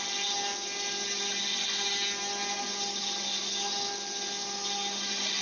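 CNC router spindle running with a small end mill cutting into a wooden board: a steady pitched whine under the hiss of the cut, which swells louder about one and a half seconds in and again near the end.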